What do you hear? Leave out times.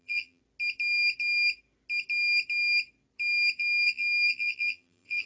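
Small breadboard buzzer driven by an Arduino Nano beeping out Morse code.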